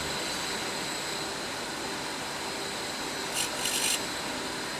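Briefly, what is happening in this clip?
Profile knife grinder running, its grinding wheel spinning steadily with a constant whine and the rasping of wheel on a steel profile knife.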